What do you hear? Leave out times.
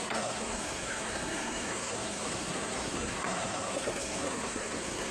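Steady rushing background noise with scattered sharp knocks and taps from footsteps and bumps on a water-slide tower's stairs.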